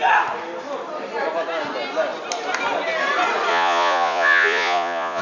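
Many voices talking and calling out at once, overlapping and indistinct, with a couple of brief sharp knocks.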